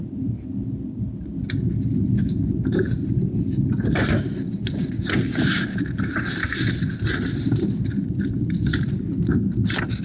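A sheet of paper on a writing pad rustling and crackling as it is handled close to the microphone, with a few sharp snaps of the paper, the loudest about five seconds in.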